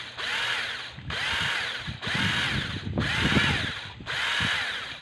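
Handheld electric drill with a 1/8-inch bit boring into oiled steel. It is run in short bursts about once a second, and the motor speeds up and winds down with each squeeze of the trigger. It is kept slow and not run continuously so the bit does not dull.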